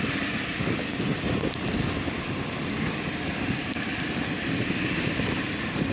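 A Boeing 757's twin jet engines at takeoff power, heard from a distance as a steady low rumble, mixed with wind buffeting the microphone.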